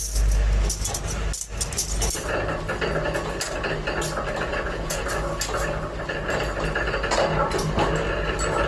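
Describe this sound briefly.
Metalworking machinery running, with irregular clattering and clicking of metal parts over a steady low hum.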